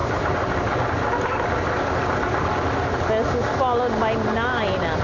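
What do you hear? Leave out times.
Air-mix lottery draw machines running: a steady rushing whir of their blowers, which keep the numbered balls tossing inside the clear chambers.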